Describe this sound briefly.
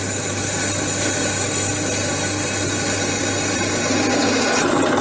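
Electric drill running a freshly hand-sharpened twist bit through soft steel plate, with a steady motor hum under the cutting noise as the bit peels off long curls of swarf.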